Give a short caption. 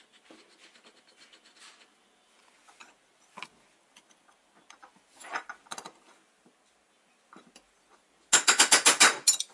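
Small metal parts clicking and clinking while a power drill's aluminium gear housing is reassembled by hand, with a spanner worked on the spindle.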